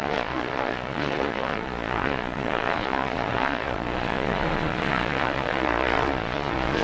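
MiG-29 fighter's twin jet engines, a dense roar with a crackling rasp that grows slowly louder as the aircraft manoeuvres overhead.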